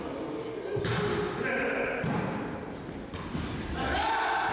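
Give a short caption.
Volleyball rally in a sports hall: the ball is struck again and again, giving sharp thuds that echo around the hall, with players shouting calls to each other between the hits.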